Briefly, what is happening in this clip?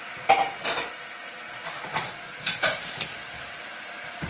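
Chef's knife chopping a red onion on a wooden cutting board: a dozen or so sharp, irregular knocks of the blade on the board, over a steady background hum.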